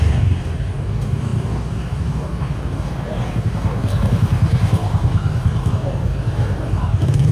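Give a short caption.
Motorbike engines running in a busy street.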